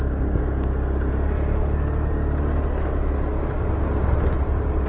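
A vehicle engine running steadily with a low hum and road noise.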